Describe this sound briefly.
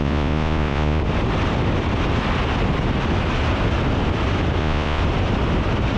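Steady road noise of a car driving in the rain: tyres hissing on the wet road over a low rumble, even and unchanging.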